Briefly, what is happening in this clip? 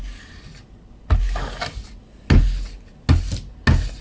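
Hands handling objects on a tabletop.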